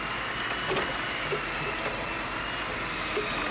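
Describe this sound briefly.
Heavy forestry log-processing machine running: a diesel engine and its hydraulics drone steadily, the note rising and falling, with scattered knocks.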